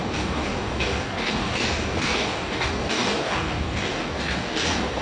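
Freight cars rolling past close by: a steady rumble of steel wheels on the rails, broken by sharp clacks, sometimes in quick pairs, as the wheels pass over the track.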